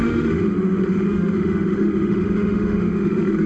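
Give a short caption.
Brushless Tiger motors and propellers of a 6S multirotor, heard from its onboard camera.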